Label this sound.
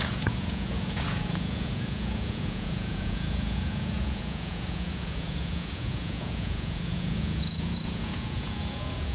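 insect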